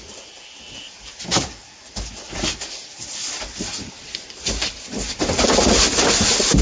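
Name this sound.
rustling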